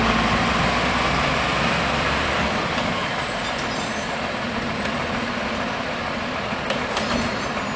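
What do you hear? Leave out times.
Fire trucks driving past at low speed, their diesel engines running, with engine pitch rising and falling as each one passes and the hiss of air brakes.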